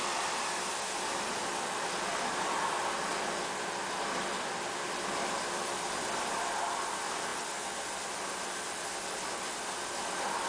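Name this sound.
rice mill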